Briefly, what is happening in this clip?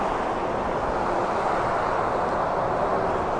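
Steady wind and rolling noise on an action camera's microphone while riding an Eahora AM100 electric mountain bike.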